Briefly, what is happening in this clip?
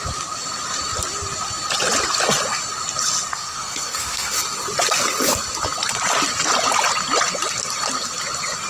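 Pond carp and tilapia splashing and slurping at the water surface as they feed: irregular small splashes and gulps that come in busier flurries.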